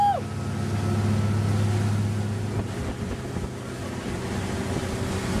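Sea Ray 205 Sport's inboard engine running steadily at towing speed, a low drone under rushing wind and water spray. A loud, held high-pitched note sounds at the very start and cuts off about half a second in; after about three seconds the drone fades under the wind and water noise.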